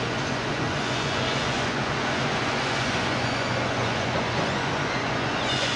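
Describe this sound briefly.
Steady street traffic noise: an even hiss of passing vehicles over a low, steady engine hum.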